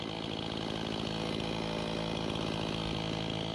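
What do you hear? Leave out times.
Stihl Farm Boss two-stroke chainsaw cutting firewood.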